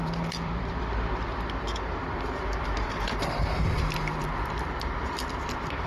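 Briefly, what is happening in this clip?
Plastic shrink-wrap on a boxed card set crinkling and rustling as fingers pick at it and a utility knife scrapes along it.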